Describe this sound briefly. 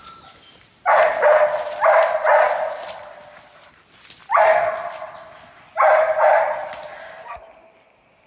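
Hunting dogs barking in fast volleys of several barks each, with short pauses between, as they bay a bear.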